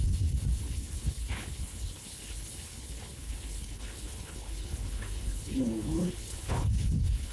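Thick-cut porterhouse lamb chops sizzling on a flat-top griddle, a steady frying hiss, with a couple of sharp clicks partway through.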